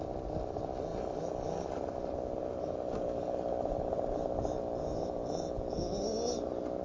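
Zenoah two-stroke petrol engine of a 1/5-scale FG Baja Beetle RC car running steadily at a distance, its pitch wavering slightly as the throttle changes.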